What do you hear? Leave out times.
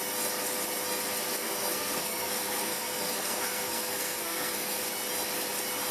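Fiber laser marking machine deep-engraving a copper plate: a steady rasping hiss with a constant hum underneath and a few faint ticks.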